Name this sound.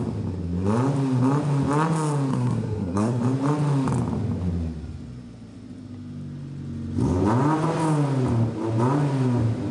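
car engine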